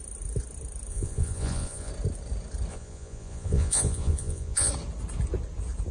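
Ticket vending machine printing and pushing out a bus ticket: faint mechanical ticking and knocking, then two sharp clicks about a second apart just past the middle as the ticket is cut and fed out of the slot.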